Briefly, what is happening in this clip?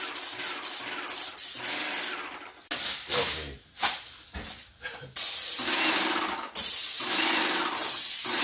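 Airless paint sprayer gun hissing as it sprays, in repeated stretches that stop sharply for brief gaps between strokes as the trigger is released.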